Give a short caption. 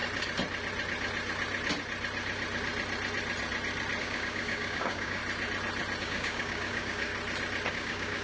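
Homemade band sawmill running steadily.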